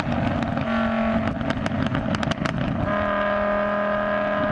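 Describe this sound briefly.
BMW M6 engine running hard on track, heard from a hood-mounted onboard camera: mostly holding a steady pitch through corners.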